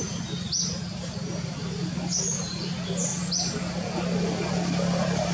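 Birds chirping in the forest canopy: a few short high chirps spaced a second or two apart, over a steady low hum.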